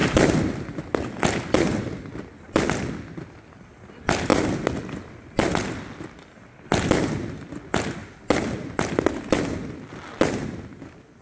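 American Greatness consumer aerial fireworks cake firing: a string of sharp shots and bursts at uneven intervals, about one or two a second with a few short gaps. Each bang trails off in a short echo.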